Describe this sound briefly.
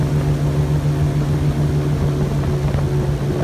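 Airboat's engine and air propeller running loud and steady at speed.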